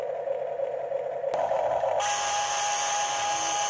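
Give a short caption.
Whine of a Huina 1569 RC bulldozer's small electric drive motors and gearing as it pushes soil. The sound changes abruptly a few times.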